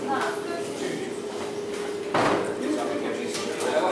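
Low murmur of people talking over a steady hum, with one sharp, hard knock about halfway through.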